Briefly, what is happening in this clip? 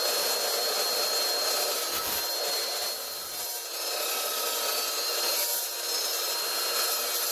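Evolution S380 15-inch low-RPM dry-cut metal chop saw cutting through square metal tubing: a steady high whine over a continuous dense scraping cutting noise.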